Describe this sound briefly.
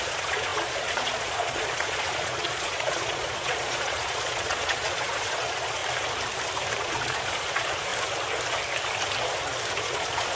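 Steady sound of running water, like a flowing stream, unchanging throughout with fine trickling detail.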